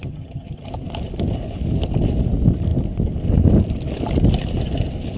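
A mountain bike rattling and rumbling over a rough dirt trail at speed, with wind buffeting the microphone. It grows louder about two seconds in.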